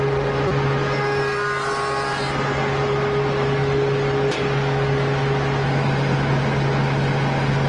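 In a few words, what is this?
mortising machine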